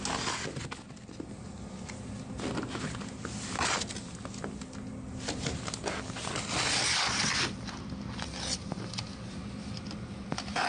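Snow shovel scraping and pushing snow along the boards of a wooden balcony deck in several separate strokes, the longest in the middle and the loudest near the end.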